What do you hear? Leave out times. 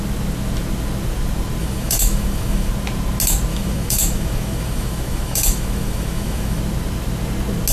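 Computer mouse clicking.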